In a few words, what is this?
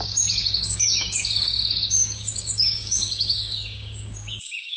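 birds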